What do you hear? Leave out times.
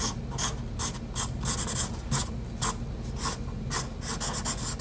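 Graphite pencil sketching on paper: many quick, irregular scratchy strokes, over a low steady hum.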